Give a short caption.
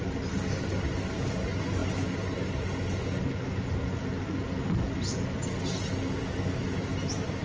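Steady background noise with a low, even hum, broken by a few brief high squeaks.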